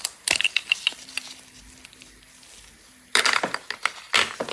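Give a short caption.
Plastic toy egg halves and shape pieces clicking and knocking against each other and a plastic egg tray. The sharp clacks come in scattered clusters with short quiet gaps between.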